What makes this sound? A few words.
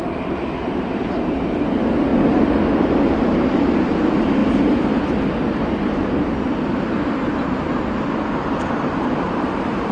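jet engine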